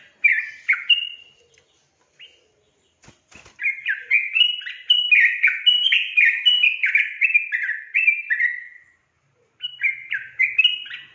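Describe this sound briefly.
Yellow-vented bulbul singing: runs of quick, bubbly whistled notes, each sliding in pitch.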